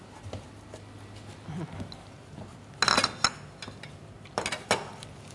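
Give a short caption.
Small knife cutting into a tomato with faint ticks.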